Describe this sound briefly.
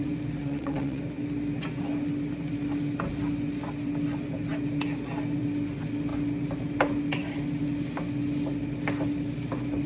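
Wooden spoon stirring and scraping day-old rice and diced sausage in a hot frying pan.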